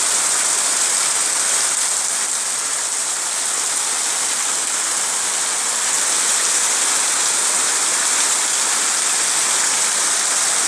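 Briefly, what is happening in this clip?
Heavy tropical rain pouring steadily, a dense hiss throughout.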